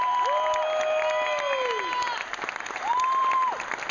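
Audience applauding and cheering, with two long, high held 'woo' calls over the clapping.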